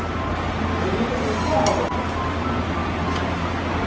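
Steady low hum with indistinct background voices in the shop. A few faint clicks, about two seconds in and again near the end, come from chopsticks against the noodle bowl as the rice noodles are stirred and lifted.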